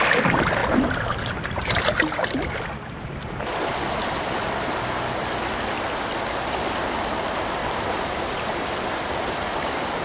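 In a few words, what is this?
river water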